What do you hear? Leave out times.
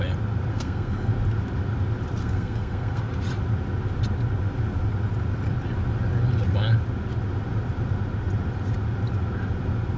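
Steady low hum of a stationary car running, heard from inside its cabin, with a few faint light clicks.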